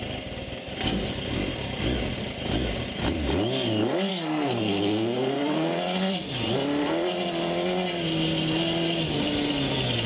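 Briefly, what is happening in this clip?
Kawasaki ZX-10R inline-four motorcycle engine in a sand-rail buggy, revving up and down under the throttle while driving on dirt.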